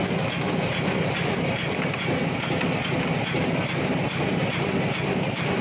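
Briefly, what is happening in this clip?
An 11B6S multi-station cold-heading nut former running and forming wire into bicycle spoke nipples: a fast, steady mechanical clatter over a constant hum.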